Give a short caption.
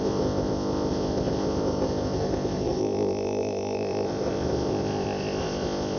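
Monster Moto 105 mini bike's small single-cylinder four-stroke engine running steadily.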